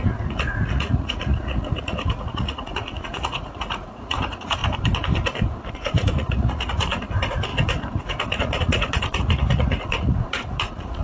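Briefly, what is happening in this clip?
Big block sponge squeezed by a gloved hand in thick foam of laundry powder and soap: wet squelching with dense crackling of popping suds.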